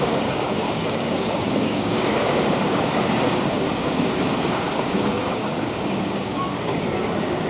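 Steady, loud rushing outdoor noise with faint voices mixed in.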